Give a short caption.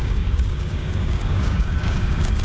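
Claas Lexion 8900 combine harvester running under load while cutting canola.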